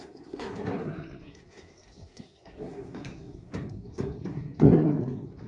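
A herd of goats moving about close together in a pen: shuffling hooves and scattered clicks and knocks, with a louder burst about four and a half seconds in.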